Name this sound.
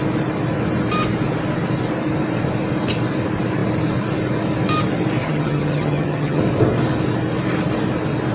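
HIFU machine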